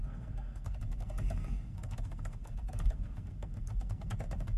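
Typing on a computer keyboard: quick key clicks in irregular runs with short pauses.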